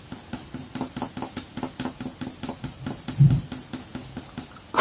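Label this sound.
colored pencil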